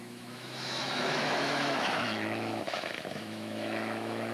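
Rally car engine at high revs going through a gravel stage, growing louder over the first second or two. The engine note breaks off briefly about three seconds in, then comes straight back at high revs.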